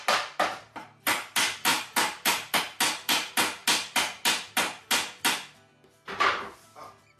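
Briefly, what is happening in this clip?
Hand saw cutting through a wooden shelf frame.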